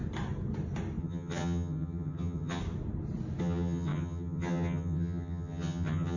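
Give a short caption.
Pushbuttons on an Otis ReGen lift's car panel clicking as they are pressed again and again, a dozen or so sharp clicks at uneven intervals over a low steady hum.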